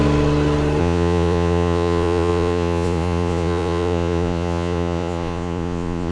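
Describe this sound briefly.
Yamaha YXZ1000R side-by-side's three-cylinder engine running under way.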